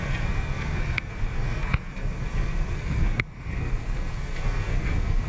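Wind buffeting the camera microphone aboard a catamaran under way, with a steady low rumble and water noise from the moving boat, and a few short clicks.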